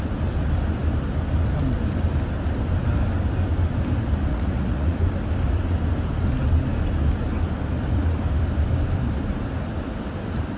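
Steady low rumble of a car driving on a wet road in the rain, heard from inside the cabin.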